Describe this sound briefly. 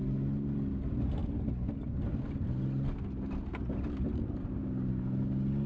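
Vehicle engine heard from inside the cab while driving a rough mountain dirt road, its pitch rising and falling as the revs change.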